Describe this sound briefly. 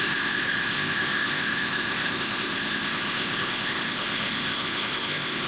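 F-16 jet engine running at idle on the ground: a steady hiss with a high whine held on a few tones.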